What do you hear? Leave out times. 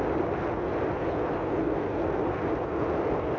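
Steady rush of wind and road noise from a vehicle moving along a dirt road, without letting up.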